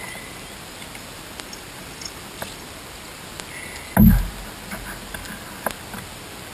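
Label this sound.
kayak hull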